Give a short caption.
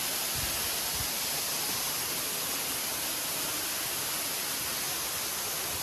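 Steady hiss of rushing water, slowly growing fainter, with a few soft low thumps.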